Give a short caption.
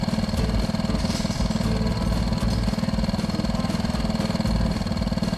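Honda ATC110 three-wheeler's small single-cylinder four-stroke engine idling steadily.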